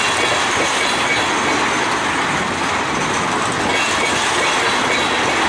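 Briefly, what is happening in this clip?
Loaded tank cars of a freight train rolling steadily past, wheels clattering over the rail joints, with a faint high wheel squeal that comes and goes.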